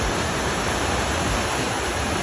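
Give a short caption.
Surf breaking and washing onto a sandy beach, a steady rush of waves with irregular low rumbles of wind on the microphone.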